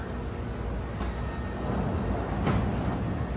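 Taipei Metro C301 train starting to pull out of the platform: a steady low rumble that grows louder about two seconds in, with a few sharp clicks and knocks.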